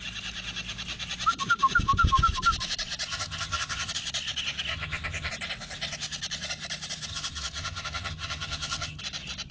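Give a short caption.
A continuous dense chorus of rapid rasping pulses from calling animals.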